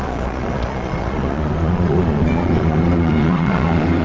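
Busy city street ambience: steady road-traffic noise, with a vehicle engine's low hum coming in about halfway through.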